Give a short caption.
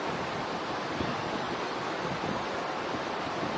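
Steady outdoor rushing noise, even and unbroken, with no calls or distinct events.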